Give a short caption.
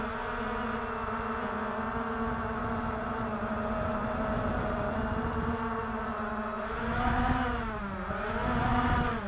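Walkera TALI H500 hexacopter's motors and propellers buzzing at a steady pitch, heard close up from its onboard camera.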